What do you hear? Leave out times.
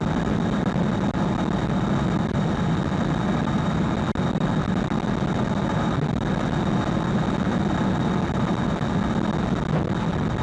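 Steady tyre and road noise inside the cabin of a 2020 Hyundai Ioniq Electric cruising at expressway speed, a low even rumble with no engine note, plus a thin steady high tone.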